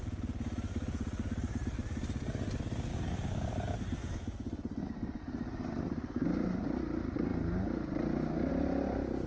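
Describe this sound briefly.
Kawasaki KX450F dirt bike's single-cylinder four-stroke engine running at trail speed, the throttle opening and closing as it rides rough singletrack.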